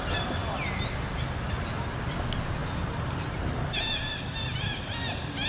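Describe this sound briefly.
Monkeys calling.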